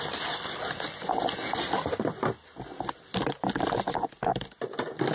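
Plastic packaging crackling and small cosmetic containers clicking and knocking as they are handled, in an irregular run of sharp clicks that starts about a second in.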